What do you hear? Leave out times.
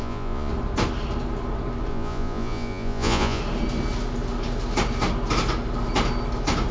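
Diesel railcar's engine idling steadily while the train stands at a station, heard from inside the car, with scattered clicks and knocks.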